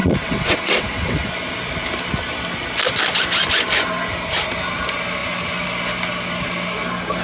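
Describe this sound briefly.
Cordless power driver run in several short bursts, spinning out the bolts of an outboard's intake manifold, with knocks of tools and metal parts being handled in between. A steady low hum runs underneath.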